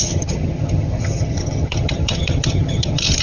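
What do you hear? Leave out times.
Long fingernails tapping, clicking and scratching on small hard-plastic miniature toy accessories.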